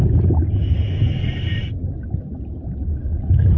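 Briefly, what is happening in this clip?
Scuba diver breathing through a regulator underwater.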